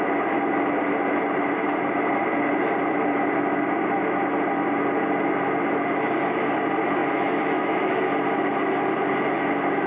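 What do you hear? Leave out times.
Diesel railcar heard from inside the cabin, pulling away from a station: a steady engine drone whose pitch rises slowly as the train gathers speed.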